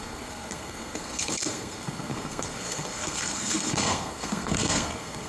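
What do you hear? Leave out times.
A latex pig toy being dragged across a hardwood floor by a ferret: faint scrapes and light clicks.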